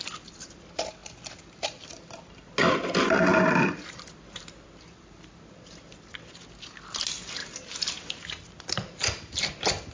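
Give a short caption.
Thick pink pearl slime squelching as hands pull it from its jar and stretch it, with sharp sticky pops and crackles.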